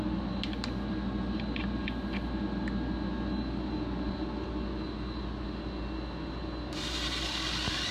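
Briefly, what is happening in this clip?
Milling machine with a drill mill cutter chamfering a bezel on a sheet metal part, running with a steady hum and a few light ticks.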